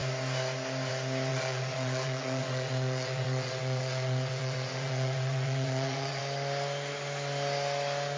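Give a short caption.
Bosch random orbital (dual action) sander with 120-grit disc, hooked up to a dust-extraction vacuum, sanding down hardened filler on MDF battens.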